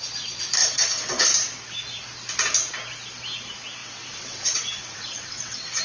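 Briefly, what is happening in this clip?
Scattered light clicks and scrapes of a steel grille guard bracket and its bolts being handled and lined up by hand, a handful of separate knocks with short gaps between them.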